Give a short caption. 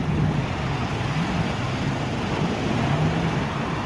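Jet ski engine running offshore, its note rising and falling, over a steady wash of surf and wind on the microphone.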